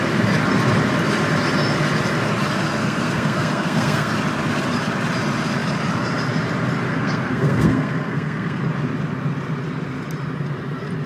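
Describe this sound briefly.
Holden Commodore SS V8 with a Borla exhaust, heard from inside the cabin while driving: steady engine, exhaust and road noise.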